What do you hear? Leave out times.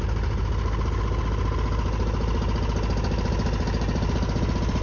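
John Deere riding lawn mower's small engine running steadily as the mower is driven.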